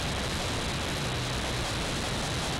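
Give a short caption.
Very loud, steady rushing noise with no distinct events in it.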